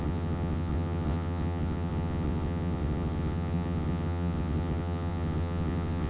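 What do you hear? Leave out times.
Safari vehicle's engine idling steadily.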